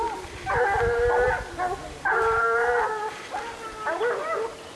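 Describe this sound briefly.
Hunting hounds baying in long drawn-out calls, several voices overlapping, as they give tongue on a wild boar hunt.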